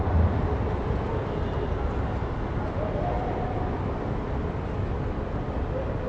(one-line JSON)
{"title": "MAMAC Rooftop, Place Yves Klein, Nice, France - MAMAC rooftop", "date": "2014-05-09 14:11:00", "description": "Recording taken from the rooftop of the Contemporary Art Museum in Nice. You can hear sounds of traffic and skateboarders below.", "latitude": "43.70", "longitude": "7.28", "altitude": "23", "timezone": "Europe/Paris"}